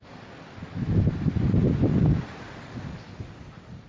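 Thunderstorm: a steady rush of wind and rain, with a loud low rumble of thunder from about one to two and a half seconds in, after which it dies away.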